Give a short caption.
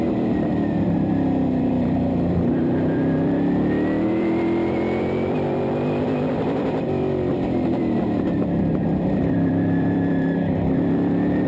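Modified race car's engine heard from inside the cockpit at racing speed.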